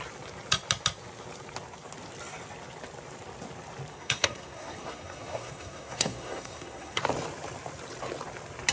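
Food frying in a pot over a wood fire: a steady sizzle with scattered sharp clicks and knocks, a quick run of three about a second in and single ones every second or two after.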